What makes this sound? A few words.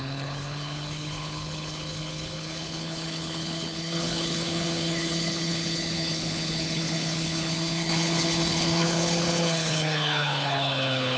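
cut-off saw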